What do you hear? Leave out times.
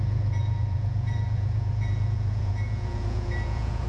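Passenger trains moving through a station with a heavy, steady rumble.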